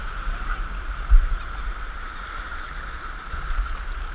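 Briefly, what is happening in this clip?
Steady rush of river rapids around a canoe, with a low rumble on the microphone.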